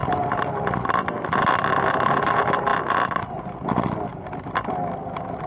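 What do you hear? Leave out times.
ATV engine running steadily while riding, its pitch wavering slightly.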